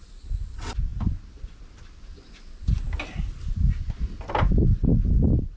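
Handling noises: scattered knocks and rustles as parts are taken out of a cardboard box, with a cluster of heavier thumps about four and a half seconds in.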